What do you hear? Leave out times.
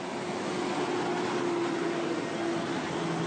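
A tractor driving past with its engine running steadily.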